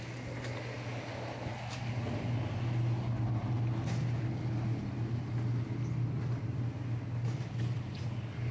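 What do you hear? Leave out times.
Portable drum concrete mixer running with a steady, loud motor drone, with a few light knocks and clicks over it.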